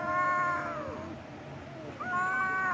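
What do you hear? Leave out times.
A cat meowing.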